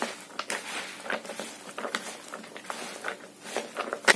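Hands squeezing and kneading slices of white bread into boiled rice and pearl barley in a bowl: soft, irregular squelching and crackling.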